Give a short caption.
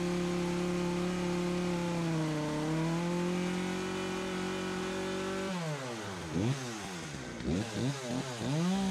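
Some clicks and handling noises.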